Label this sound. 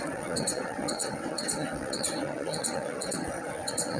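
chirp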